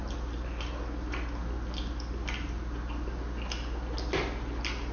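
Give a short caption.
Metal spoon clinking and scraping against a glass bowl in scattered sharp clicks.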